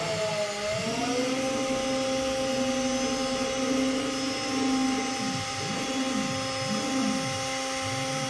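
Home-built CNC router running: a steady high whine from the spindle and drive motors, which dips briefly in pitch near the start and then holds. Lower motor tones slide up and down several times in the second half as the axes move.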